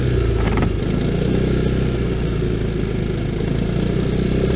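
Vespa GTS scooter's single-cylinder four-stroke engine running at low, steady revs on the move; the engine note dips slightly just after the start, then holds steady.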